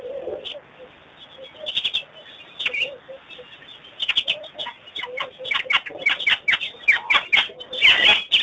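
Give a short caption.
Birds calling at a waterhole.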